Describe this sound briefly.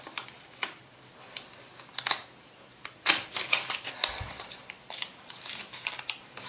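A small clear plastic bag rustling and crinkling as it is opened by hand to get out a small hex key, with scattered light clicks and taps.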